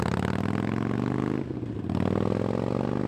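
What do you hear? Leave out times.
2007 Harley-Davidson Sportster's air-cooled V-twin running through Vance & Hines Short Shots Staggered exhaust pipes, revved over and over with the pitch sweeping up and falling back.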